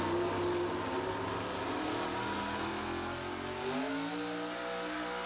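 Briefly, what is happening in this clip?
1974 GMC pulling truck's engine revving up hard.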